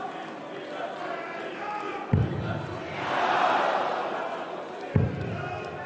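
Two darts striking a Winmau bristle dartboard, two sharp thuds about three seconds apart. Arena crowd noise runs underneath and swells briefly after the first dart lands.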